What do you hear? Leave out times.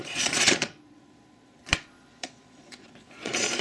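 Hand handling the plastic housing of an AEG UltraOne canister vacuum cleaner, which is not running: several short bursts of rubbing and scraping with scattered plastic clicks.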